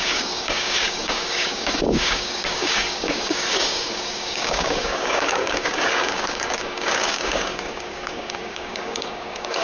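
A cat batting and pawing at a cardboard cereal box: scattered taps and rustles of cardboard, with two louder thumps, one about one and a half seconds in and one near the end.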